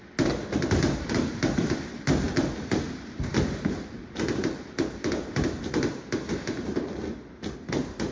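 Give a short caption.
Many fireworks going off at once.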